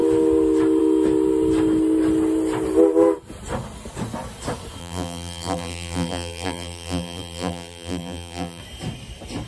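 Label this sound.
steam locomotive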